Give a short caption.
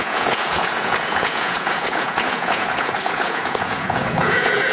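Audience applauding, a dense steady clapping with some voices mixed in.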